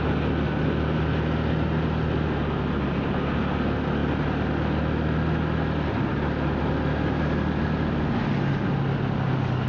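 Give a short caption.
Honda Navi's small single-cylinder engine running on a ride through city traffic, with road noise.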